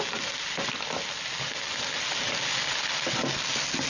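Frozen mixed vegetables sizzling steadily in a hot electric skillet while a wooden spatula stirs them, with a few scrapes and taps of the spatula against the pan.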